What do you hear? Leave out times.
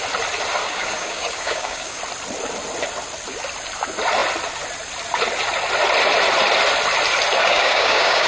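African elephants splashing in a shallow waterhole: water sloshing and splashing in uneven surges that rise and fall.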